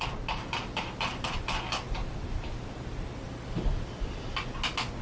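Metal top-post terminal adapters being screwed by hand onto a car battery's terminals: a quick run of light metallic clicks, about five a second for a couple of seconds, then a few more near the end.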